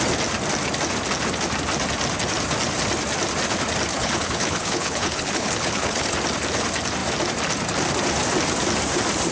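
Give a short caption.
S.K. Campbell threshing machine running under belt drive while straw is fed in: a steady, dense clatter from its spinning pulleys, belts and shaking parts.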